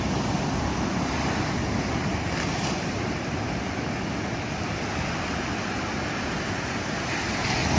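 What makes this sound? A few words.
ocean waves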